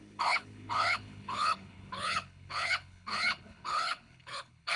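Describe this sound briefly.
Ayam Ketawa rooster giving its laughing crow.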